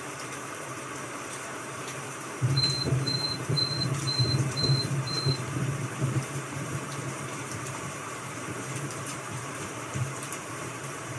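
A timer beeping six short times, about two beeps a second, over a steady hiss like rain. A low hum comes in with the beeps and wavers on for a few seconds.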